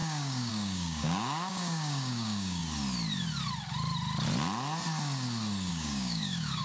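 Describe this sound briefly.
BMW K-series motorcycle's inline engine revved repeatedly while standing.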